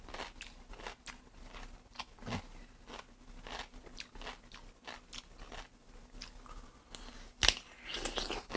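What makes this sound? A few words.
chewing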